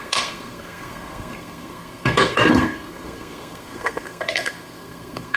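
Kitchen utensils and containers being handled: a single sharp click, then a loud rattling clatter about two seconds in, and a few lighter clinks a little later.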